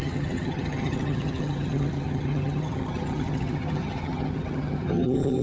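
Steady low background rumble. About five seconds in, a loud held tone with a slightly falling pitch sets in.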